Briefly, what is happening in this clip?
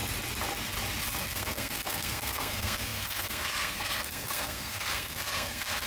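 Thin chapati batter frying faintly in a non-stick pan, with a metal spoon scraping against the pan.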